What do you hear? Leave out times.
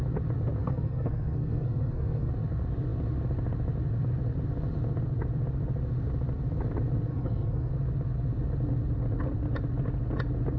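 Steady low rumble of a car driving through city streets: engine and road noise.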